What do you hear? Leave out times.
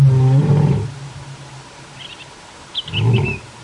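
Male lion roaring.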